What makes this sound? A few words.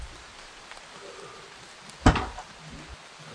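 thump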